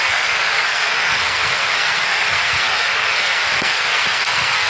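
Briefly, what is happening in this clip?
Rain falling steadily: an even hiss.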